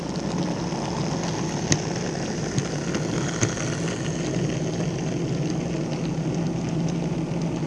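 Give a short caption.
N-scale model freight train, double-headed by two Minitrix V160 diesel locomotives, rolling past close by: a steady rolling rattle of wheels on the rails over a low hum.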